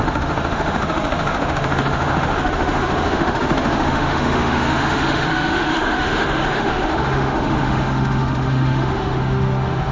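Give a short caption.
Robinson piston helicopter heard from outside, a wide rotor-and-engine noise with shifting pitch as it flies.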